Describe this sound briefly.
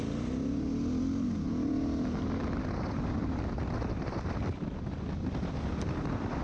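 Motorcycle engine idling.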